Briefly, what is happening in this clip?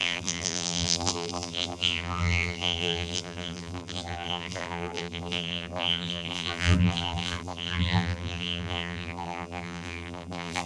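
Aseel chickens clucking and calling in a coop, many short calls scattered throughout.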